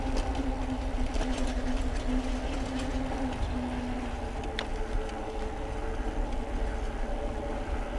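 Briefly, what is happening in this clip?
Eahora Juliet e-bike riding along a paved trail: wind rushing over the microphone and tyre noise make a heavy low rumble, under a steady motor whine.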